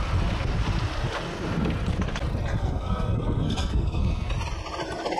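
Wind buffeting the microphone while a mountain bike rolls over rough alley pavement, with a steady low rumble and a couple of sharp knocks or rattles in the second half.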